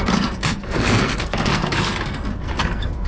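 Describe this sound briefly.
Steel transport chain clanking and a ratchet load binder being cranked to pull the chain tight, a dense run of metallic clicks and rattles.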